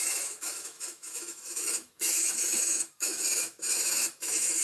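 Small RC servo whirring in a run of short bursts, about half a second each with brief gaps, as it swings its linkage back and forth.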